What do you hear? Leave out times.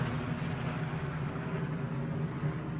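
Small helicopter flying low overhead: a rapid, steady beat of the rotor blades over the engine's hum.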